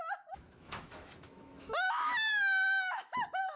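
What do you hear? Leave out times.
A woman's hysterical, high-pitched shrieking laughter in cackling bursts.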